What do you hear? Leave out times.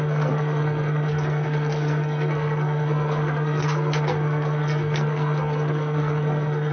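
A steady low hum runs throughout, with scattered small clicks and crackles from people breaking crisp puris and eating them from steel bowls.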